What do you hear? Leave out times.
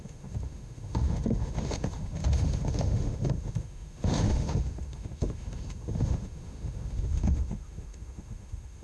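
Close-up irregular knocks, bumps and rustling as a spotted dove moves about and pecks right against the microphone inside a wire trap, with a few louder sharp knocks. A few faint short high calls sound in the background.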